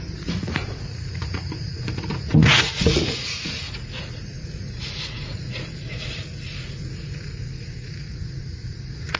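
Handling noises over a steady hiss: a few light clicks, one loud thump with a short rattling tail about two and a half seconds in, and a single sharp click near the end.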